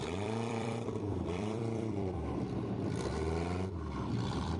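Off-road buggy engine revving up and falling back again and again, about four swells of roughly a second each, while buggies work on a tow strap.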